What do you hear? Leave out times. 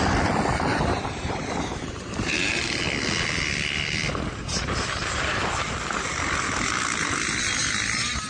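Dirt bike engines revving as motocross bikes ride around a dirt track, the pitch climbing and dropping off several times.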